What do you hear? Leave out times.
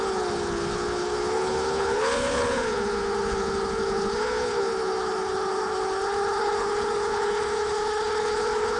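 The Mini H quadcopter's four T-Motor 2206 brushless motors and two-blade props whining steadily in flight.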